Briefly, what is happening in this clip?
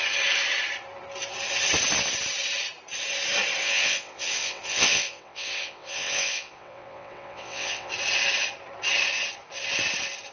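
A hand-held turning tool cutting into a large wooden blank spinning on a wood lathe.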